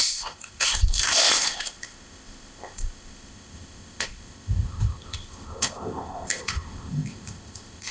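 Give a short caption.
Hands working on a disassembled smartphone: scattered small clicks and taps of plastic parts.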